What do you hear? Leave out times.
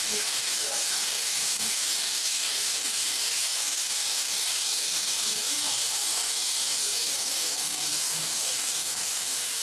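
Mini baking soda and citric acid bath bombs fizzing as they dissolve in a bowl of water. The steady high hiss slowly fades as they break down.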